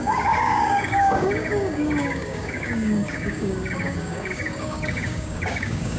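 Steady, rhythmic chirping, about two short chirps a second, each a quick cluster of two or three notes, with a brief wavering call about half a second in.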